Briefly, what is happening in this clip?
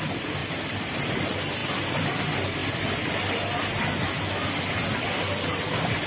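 Automatic UV silkscreen printing machine running, a steady mechanical clatter and whir from its bottle conveyor and printing stations over a low hum.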